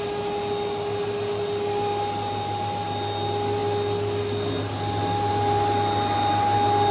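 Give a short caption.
Woodworking moulder machine running steadily: an even mechanical noise carrying a steady hum and a couple of constant whining tones.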